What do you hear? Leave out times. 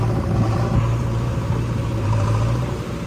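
JCB 3DX backhoe loader's diesel engine running steadily while the backhoe digs and lifts sand, the engine note rising and falling slightly with the working load.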